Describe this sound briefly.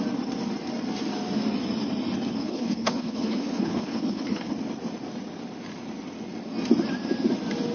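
A car driving, heard from inside the cabin: steady engine and road noise.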